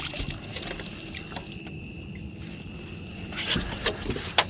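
A steady high-pitched drone of night insects, with a few scattered knocks and scuffs from people moving gear on a boat's deck, the sharpest one near the end.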